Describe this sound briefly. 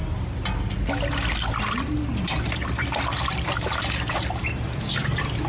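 Water sloshing and splashing in a metal basin as a whole plucked chicken is rubbed clean by hand, in irregular small splashes.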